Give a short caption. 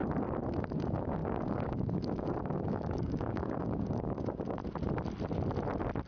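Wind buffeting the microphone of a bike-mounted action camera riding fast over a dirt track, with the rattle and knocks of the bumpy ground.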